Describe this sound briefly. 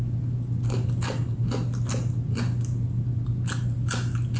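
Close-up chewing of Brussels sprouts with the mouth closed.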